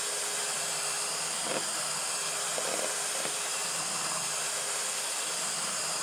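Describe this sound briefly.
Electric hand mixer running steadily, its twin beaters whipping egg whites in a bowl into stiff peaks.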